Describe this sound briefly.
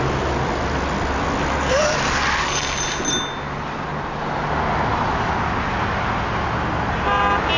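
Street traffic with car engines running steadily.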